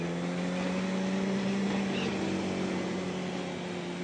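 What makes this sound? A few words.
motorcycle engine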